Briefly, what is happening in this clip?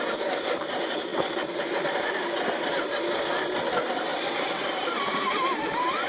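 Electric RC crawler's motor and gears whining, the pitch rising and falling with the throttle.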